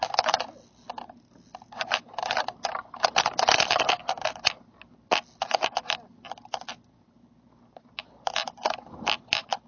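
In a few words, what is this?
fishing reel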